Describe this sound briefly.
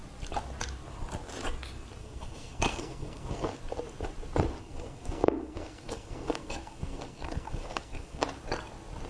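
Close-miked biting and chewing of tanghulu, candied fruit on a skewer: the hard sugar shell cracks in many sharp, closely spaced crunches all through, with chewing in between.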